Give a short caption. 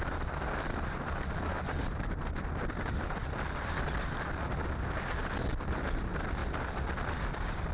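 Car driving at speed along an open road: a loud, steady rush of wind, tyre and engine noise with a heavy low rumble.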